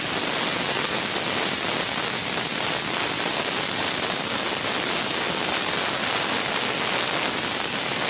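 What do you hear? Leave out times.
Compressed air hissing steadily into a marine diesel cylinder head, used to test its lapped intake and exhaust valves for leaks.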